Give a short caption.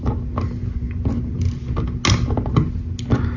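Small round plastic LEGO pieces clicking as they are pressed onto the studs of a baseplate and picked from loose pieces on the table: light, irregular clicks.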